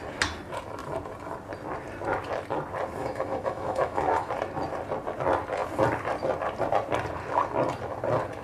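A spoon stirring and scraping in a stainless steel pot of hot broth, dissolving tomato paste: a steady rhythmic swishing and scraping that stops about a second before the end.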